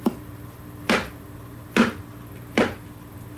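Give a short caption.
A chef's knife cutting a rope of potato gnocchi dough into pieces, each cut ending in a sharp knock of the blade on the cutting board.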